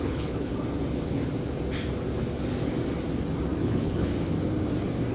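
A steady high-pitched trill, with a few faint scratches of a marker drawing on a whiteboard.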